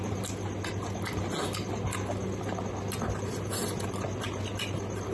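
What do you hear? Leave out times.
Close-miked wet chewing and lip smacking of a mouthful of pork and rice, mixed with the squish of fingers kneading curried rice. It comes as many irregular small clicks and smacks over a steady low hum.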